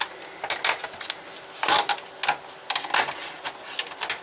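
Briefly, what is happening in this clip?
Irregular plastic clicks and clacks of a Sky+ HD receiver's plastic outer cover being handled and pressed onto its clip tabs, with several sharper knocks among them.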